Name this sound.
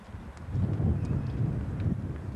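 wind noise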